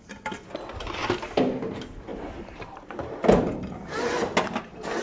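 Someone rummaging off-camera through a workshop while searching for ear muffs: irregular knocks, clatter and bangs of things being moved and opened, growing louder, with two sharper bangs about one and a half and three and a half seconds in.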